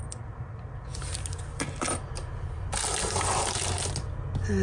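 Metal costume jewellery clinking as hands rummage through a pile of it: a few separate clicks, then about a second of dense jangling about three seconds in.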